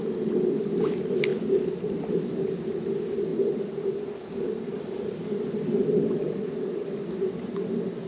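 Steady low rush of flowing creek water, with a couple of faint clicks about one and a half seconds in.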